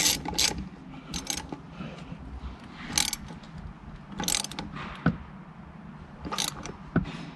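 Small hand ratchet clicking in a handful of short runs as a Torx bolt on the short shifter's linkage rod is tightened.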